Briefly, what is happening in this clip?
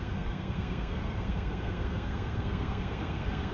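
Claas Lexion 8900 combine harvester running under load while harvesting barley: a steady deep drone of engine and threshing machinery with a thin, steady high whine over it, growing slightly louder as the machine comes closer.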